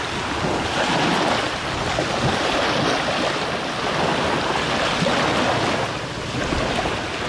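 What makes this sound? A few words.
ocean waves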